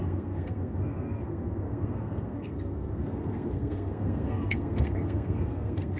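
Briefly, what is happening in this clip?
Steady low rumble of a moving vehicle, with faint scattered clicks.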